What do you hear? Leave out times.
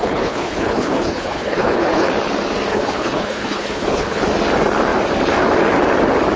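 De Havilland Tiger Moth biplane engines and propellers.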